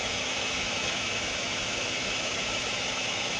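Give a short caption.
Hamilton Beach food processor motor running steadily at full speed, its blade puréeing a thick hot-pepper sauce mixture to an emulsion.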